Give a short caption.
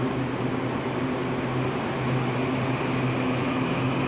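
Taiwan Railways EMU800-series electric multiple unit pulling out of an underground station.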